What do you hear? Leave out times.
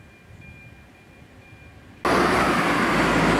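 Road traffic on a bridge.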